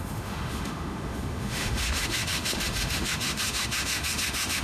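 Friction-fire hand drill: a wooden spindle spun back and forth between the palms, its tip grinding in a notch of a wooden hearth board. It starts about two seconds in and continues as fast, even rasps, several a second.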